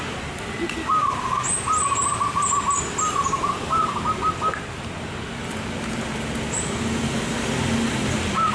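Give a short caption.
Zebra dove (perkutut) cooing in about six phrases of quick short notes, with pauses between them. A few short runs of high chirps from another small bird come in over it.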